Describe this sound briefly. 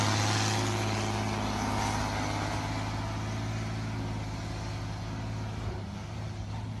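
Heavy diesel truck engines running, heard across a series of short clips.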